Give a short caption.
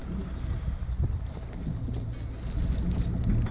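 Wind buffeting the microphone in a steady low rumble, with scattered knocks and clunks of gear against the aluminum jon boat's hull and deck.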